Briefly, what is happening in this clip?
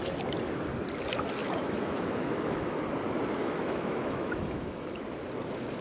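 Steady wash of small choppy waves and wind on open water.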